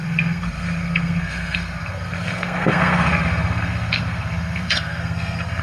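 Eating by hand from steel plates: scattered light clicks and clinks of fingers and rings against steel plates and bowls, with chewing, over a steady low hum. The sharpest click comes about four and a half seconds in, another about two and a half seconds in.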